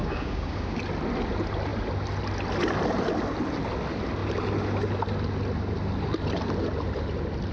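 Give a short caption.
Wind on the microphone over lake water lapping at a rocky shore.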